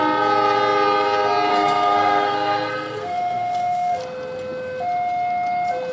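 Air horn of an approaching KAI diesel locomotive sounding one long chord of several notes for about three and a half seconds. It is followed by a two-note warning tone that alternates about once a second.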